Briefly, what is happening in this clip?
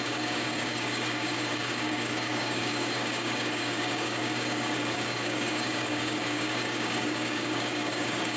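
South Bend 13-inch lathe running steadily while a boring bar cuts inside the tailstock ram, a light pass of about 25 thousandths that runs without chatter.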